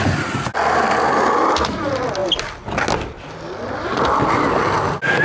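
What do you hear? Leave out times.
Skateboard riding back and forth on a mini ramp.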